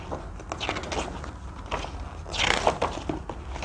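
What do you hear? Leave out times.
Thick paper of a board-game rulebook and its inserts rustling and crinkling as the sheets are handled and leafed through, in irregular short rustles.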